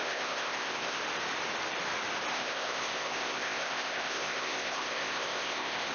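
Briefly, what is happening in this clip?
Waterfall cascading over rocks into a stream.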